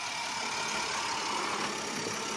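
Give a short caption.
Truck engine idling steadily, with a few faint shifts in pitch.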